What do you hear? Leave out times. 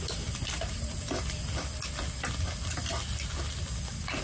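People eating grilled chicken with their hands: faint, irregular small clicks and smacks of chewing and of spoons and plates being handled, over a steady high-pitched hiss.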